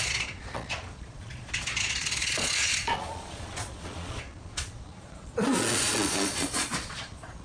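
Mountain bike being ridden, its rear freehub ratcheting in bursts of rapid clicks while it coasts. The loudest burst comes about five and a half seconds in.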